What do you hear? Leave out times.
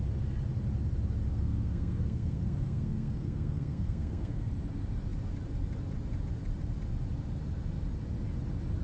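Heavy truck's diesel engine and road noise heard inside the cab while driving on the motorway.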